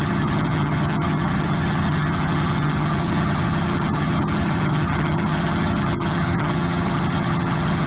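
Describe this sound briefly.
Caterpillar 3126 turbo-diesel of an M1084A1 cargo truck idling steadily.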